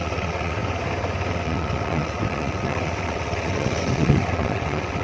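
Engine of a slow-moving vehicle running steadily on a rutted dirt track, with a few short low knocks about three and a half seconds in.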